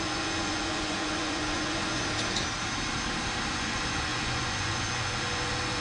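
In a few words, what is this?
cordless drill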